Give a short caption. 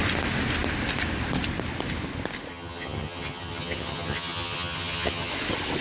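Street traffic on a snowy, slushy road: cars driving past, their tyres hissing on the wet surface.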